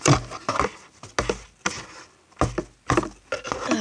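A plastic toy horse figure knocking and scraping against the sides of a cardboard box, a series of irregular knocks.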